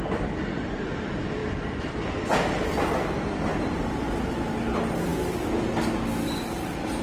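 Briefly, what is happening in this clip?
R46 subway train pulling into an underground station and slowing.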